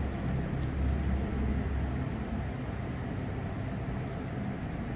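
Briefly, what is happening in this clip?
Low, uneven background rumble with a few faint clicks.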